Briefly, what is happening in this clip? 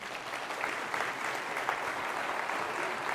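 Audience applauding.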